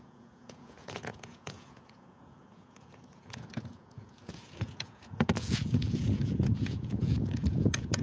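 Scattered small clicks and scrapes from tweezers and hand-held tools handling a transponder chip on a bench. From about five and a half seconds in, a loud, uneven low rumble of wind on the microphone comes in.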